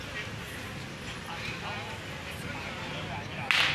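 Night street ambience: faint background voices over a steady low hum, with a single short, sharp burst of noise near the end.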